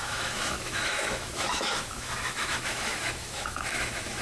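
A chisel plane shaving excess glue off the edge of an oak box: two short scraping cuts, about a second in and just under two seconds in, followed by quieter handling.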